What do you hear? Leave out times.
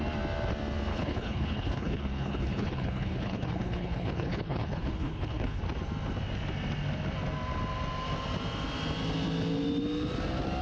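Sport motorcycle's inline-four engine at speed on a race track, its revs repeatedly rising and falling, with heavy wind rush over the onboard microphone.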